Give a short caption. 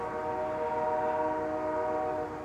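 Nathan Airchime K3L horn on an approaching CN GE C44-9W locomotive sounding a chord in four blasts.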